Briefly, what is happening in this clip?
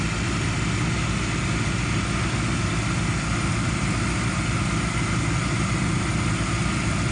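Small motorcycle engine idling steadily, an even low hum with no revving.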